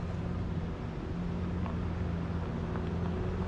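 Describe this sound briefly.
Škoda 15Tr articulated trolleybus driving up toward the camera.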